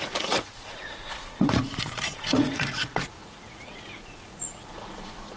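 A few sharp clicks from a long-nosed gas lighter being triggered to light firewood, the loudest a little past a second in and three quick ones around two seconds in, followed by quiet outdoor background.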